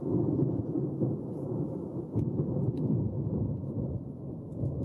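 Thunder rolling: a continuous low rumble that swells in just after the start and surges a few times, with nothing in it above the low range.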